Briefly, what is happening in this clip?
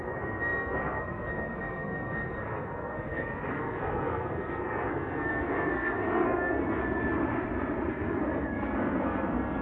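Jet airliner engines passing overhead: a steady rumble that grows a little louder.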